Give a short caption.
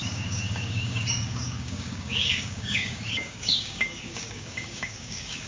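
Birds chirping.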